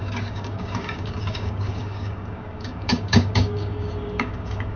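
Wire whisk stirring a thin sattu-and-water mixture in a stainless steel pot, its wires clicking and scraping against the sides, with three sharper clinks about three seconds in.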